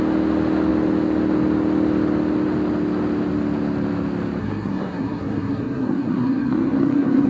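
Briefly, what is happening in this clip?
Ducati Monster 1100's air-cooled L-twin engine running under way.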